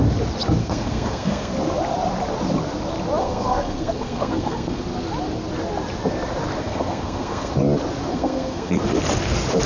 Võnnu Parish, Tartu County, Estonia - Animal farm, small pigs
visiting the animal farm with the kids
Mäksa vald, Tartu maakond, Eesti, 31 May 2013, ~12:00